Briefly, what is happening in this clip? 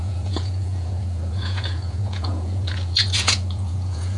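Close-miked chewing of a mouthful of baked salmon, with scattered sharp clicks and smacks.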